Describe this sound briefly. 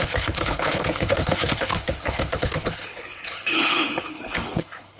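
Typing on a computer keyboard.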